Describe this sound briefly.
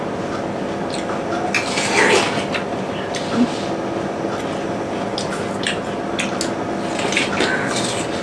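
Two people biting and chewing slices of watermelon: short, irregular bites and mouth sounds, over a faint steady hum.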